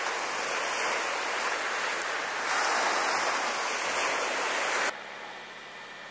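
Steady rushing noise of wind and sea on an exposed rock, a little louder about three seconds in, cutting off abruptly about five seconds in.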